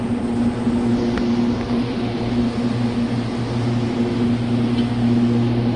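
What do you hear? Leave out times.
Steady low hum of machine-shop machinery running, holding one unchanging pitch with a few faint ticks.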